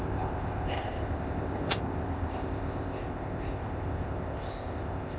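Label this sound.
lighter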